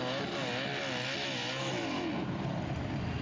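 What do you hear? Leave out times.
Mini modified pulling tractor's engine at full throttle under load.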